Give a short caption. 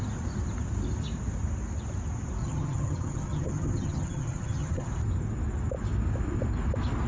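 Outdoor summer ambience: a steady high-pitched insect drone, over a low rumble with scattered faint ticks.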